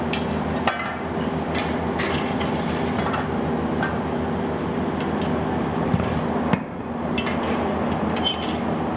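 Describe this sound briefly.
Steady low mechanical drone of foundry machinery.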